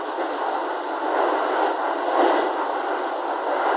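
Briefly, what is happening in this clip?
JR East E231 series commuter train running at speed, heard from inside the car: a steady rushing running noise with faint clatter.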